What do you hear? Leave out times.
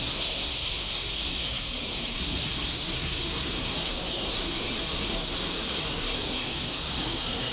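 Dense chorus of cicadas in summer trees, a loud, steady, high-pitched buzz.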